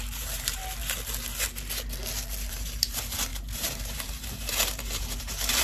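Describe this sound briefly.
A small wrapped package being opened by hand: faint, continual crinkling and rustling of its wrapping, with small tearing sounds.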